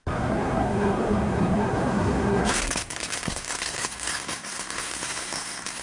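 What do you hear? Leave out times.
Stick (arc) welding on steel plate: the arc crackles and hisses in several separate runs.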